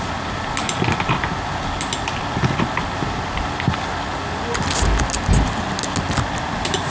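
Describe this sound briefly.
Irregular clicking and tapping on a computer keyboard and mouse, a few scattered clicks at a time with short pauses between them.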